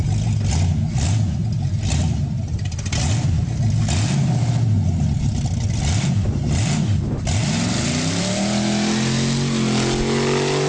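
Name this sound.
car engine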